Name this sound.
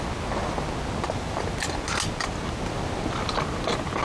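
shotgun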